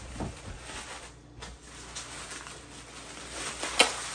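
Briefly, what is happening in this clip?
Plastic bubble wrap rustling and crinkling as it is pulled off a laser-cut wooden box, with a few sharp knocks as the box is handled on the wooden tabletop.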